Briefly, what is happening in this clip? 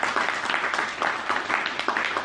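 Audience applauding: dense, steady clapping that holds at an even level.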